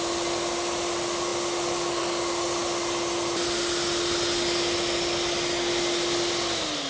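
Ash vacuum running with a brush attachment on its hose: a steady motor whine over a rush of air. Near the end the motor's pitch starts falling as it winds down.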